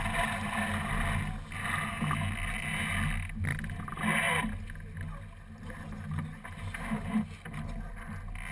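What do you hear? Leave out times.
Water rushing along the hull of a J/70 racing keelboat under sail, with wind buffeting the microphone.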